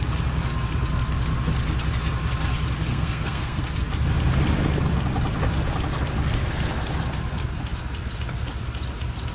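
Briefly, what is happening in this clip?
Vehicle engine running steadily at low speed, a low rumble with a faint thin steady whine over it.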